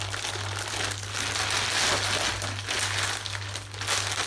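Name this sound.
plastic bag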